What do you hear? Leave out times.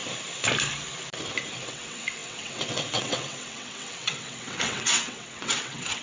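A wire-mesh skimmer clinking and scraping against the frying pan as fried half cakes are scooped out of hot oil, with irregular knocks.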